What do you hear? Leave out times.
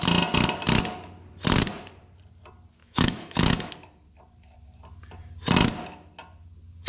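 Pneumatic air hammer with a pointed tip hammering on a worn spindle bushing inside the cast front spindle tube of a 1970 Minneapolis Moline U302, run in stop-start bursts to get under the bushing's edge and peel it out.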